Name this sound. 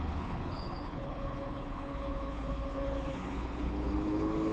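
siren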